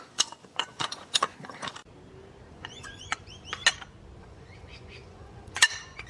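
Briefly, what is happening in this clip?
Hi-Lift jack being worked up its steel bar by the handle.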